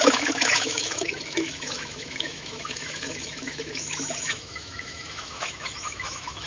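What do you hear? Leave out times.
Water pouring from a bamboo spout into a stone basin while hands swish and splash spinach leaves through the water. Three louder spells of splashing stand out over a steadier running trickle.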